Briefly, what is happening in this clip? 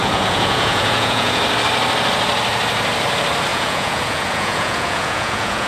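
MAN TGX prime movers hauling race-car transporters, driving past one after another: heavy diesel engine and tyre noise that swells and fades.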